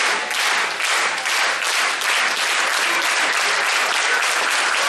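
Wrestling crowd clapping together in a steady rhythmic beat that fills the hall.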